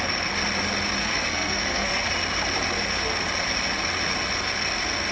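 A steady low rumble with an even hiss over it and a faint thin high whine, unchanging throughout.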